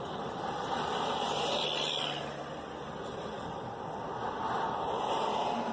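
Steady road noise of a car driving at highway speed, heard from inside the cabin: tyre and engine noise that swells slightly twice.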